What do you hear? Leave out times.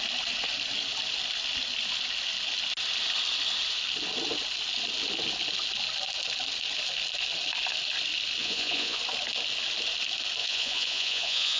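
Underwater sound on a scuba dive: a steady hiss with scattered sharp clicks.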